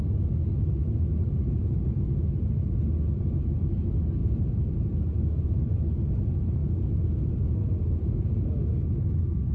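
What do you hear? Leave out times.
Steady low roar of a jet airliner in climb, heard from inside the passenger cabin, with a faint steady whine over it.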